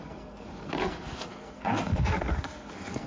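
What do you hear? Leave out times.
Zipper on a fabric duffel bag being pulled open in a few short strokes.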